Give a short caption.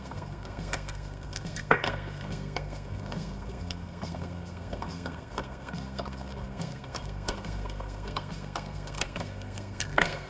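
Lug nuts being spun off a wheel stud by hand with a loose socket: light metallic ticking and clicking.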